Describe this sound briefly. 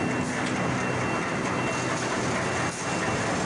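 Automatic 5-ply corrugated board pasting machine running: a steady, dense mechanical clatter of its rollers and drives, with a thin high whine that comes and goes.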